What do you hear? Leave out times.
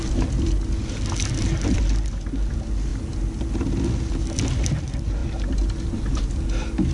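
Steady low rumble with scattered short clicks and rattles from a conventional fishing reel being cranked while fighting a yellowtail.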